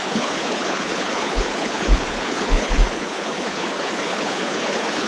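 Shallow mountain creek rushing over rocks in riffles: a steady, even rush of water. A few short low thumps sound around the middle.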